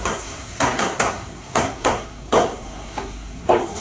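Chalk on a chalkboard: a string of sharp taps and short scratches, about two or three a second, as an equation is written and graph axes are drawn.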